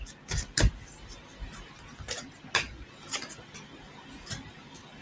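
Tarot cards being shuffled by hand: a run of faint, irregular clicks and snaps, about one or two a second.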